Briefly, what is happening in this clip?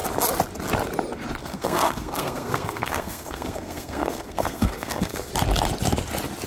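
A German Shepherd moving about and nosing into bedding: faint rustling with scattered light knocks and clicks.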